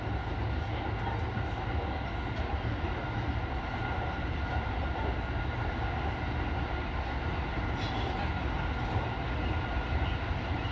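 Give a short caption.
JR 205-series electric train running at speed, heard from inside its leading cab car: a steady low rumble with a faint steady whine.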